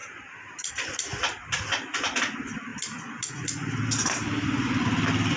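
Scissors snipping through leather glove trim, a run of sharp separate snips. About halfway in, an industrial sewing machine's motor starts running with a steady hum that grows a little louder.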